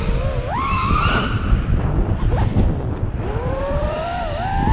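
FPV racing quadcopter's brushless motors whining with throttle, the pitch sweeping up in the first second or so, dipping, then climbing steadily through the last couple of seconds, over a low rumbling noise.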